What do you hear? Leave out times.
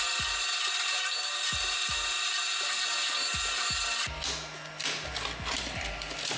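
A drill press runs with a steady whine as it drills into a wooden panel.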